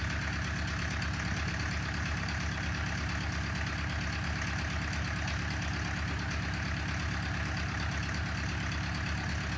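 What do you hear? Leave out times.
Engine of a home-built helicopter running steadily at a constant low speed, with an even, rapid firing pulse.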